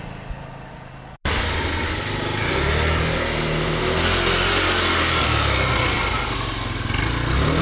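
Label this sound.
vehicle engine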